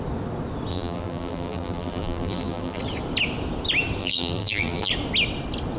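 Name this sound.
birds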